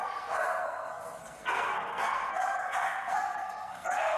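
Dogs barking repeatedly, a fresh bark about every second.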